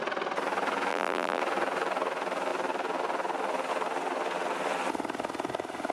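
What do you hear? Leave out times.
Medical helicopter's rotor and turbine engine running loud as it comes in low to land, with the beat of the blades heard clearly in places.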